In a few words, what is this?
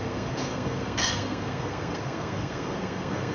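cutlery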